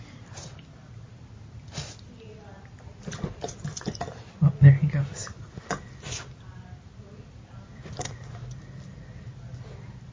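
Dog gnawing on a dried cow tail chew: scattered, irregular clicks and crunches of teeth on the hard tail. A brief, louder low sound about four and a half seconds in.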